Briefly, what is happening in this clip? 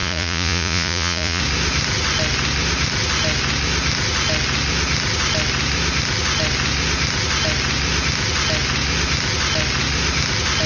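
Chowmein noodles and chopped vegetables frying in a large iron wok: a steady sizzle.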